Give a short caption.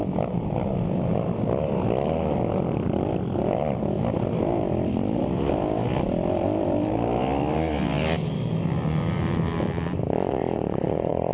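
YCF SP3 pit bike's single-cylinder four-stroke engine revving hard at close range, its pitch rising and falling over and over as the rider accelerates, shifts and backs off through the turns.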